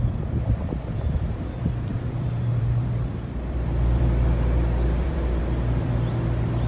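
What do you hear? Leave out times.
Steady low machine hum, like an engine or pump running, with no speech.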